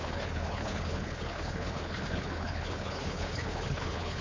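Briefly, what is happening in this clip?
Open-sided tour tram driving along, heard from on board.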